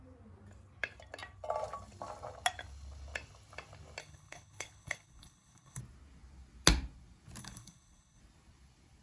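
Wooden spatula tapping and scraping against a bowl as chopped onion is tipped into a metal cooking pot: a run of light clicks and knocks, then one sharper knock about six and a half seconds in.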